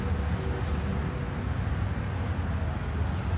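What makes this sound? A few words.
cricket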